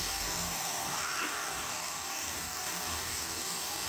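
Cordless battery-powered high-pressure washer running, its electric pump motor humming steadily under the hiss of a wide fan spray of water hitting the scooter's bodywork.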